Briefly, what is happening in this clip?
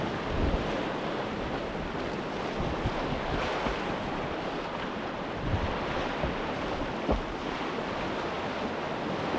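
Whitewater rapids rushing steadily around a kayak.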